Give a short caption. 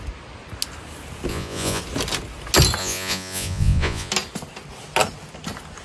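An irregular run of knocks, thuds and clicks from a wooden door being handled and pushed open, with handling noise close to the microphone.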